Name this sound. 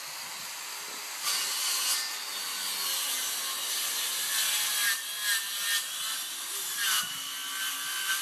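circular saw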